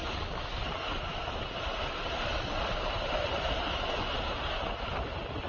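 Steady wind noise on the microphone of a moving motorcycle, with the engine and road noise of the bike running underneath.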